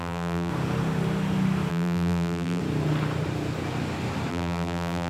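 A low, steady engine-like hum that swells from about half a second in and eases off again after the middle.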